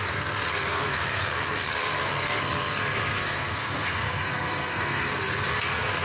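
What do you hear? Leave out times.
Steady whir of an electric grooming motor running.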